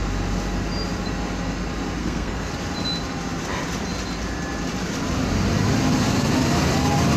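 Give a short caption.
Cabin noise of a MAN Lion's Classic CNG city bus under way.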